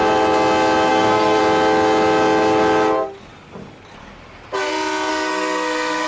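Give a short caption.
Air train horns on a custom semi truck blowing a steady multi-note chord.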